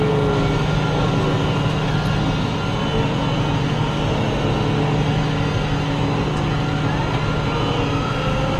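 New Holland T7.245 tractor's six-cylinder diesel engine running steadily at an even pace, heard from inside the closed cab.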